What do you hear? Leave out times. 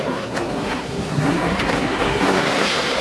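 Multihead weigher running on chicken nuggets.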